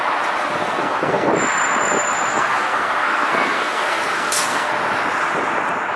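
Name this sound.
jet engine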